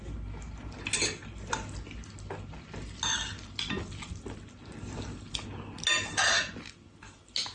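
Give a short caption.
Chopsticks and a metal fork stirring and tossing saucy instant noodles on a serving plate.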